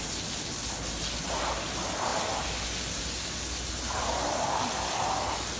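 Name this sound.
ambient noise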